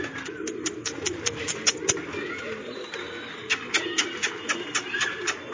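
Domestic pigeons cooing in a low, continuous murmur, with scattered sharp clicks and a few short higher calls.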